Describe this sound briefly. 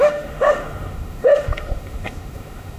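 Short animal calls, five in all at uneven intervals, each a brief call on one steady pitch.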